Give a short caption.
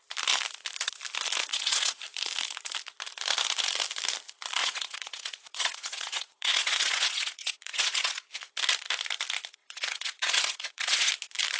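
Hands squeezing and breaking the dried coating on soft clay: crisp crackling and crunching as the crust splits and flakes, in repeated bursts with short pauses between squeezes.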